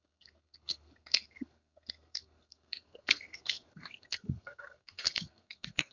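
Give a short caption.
Close-miked mouth sounds of someone chewing roast chicken.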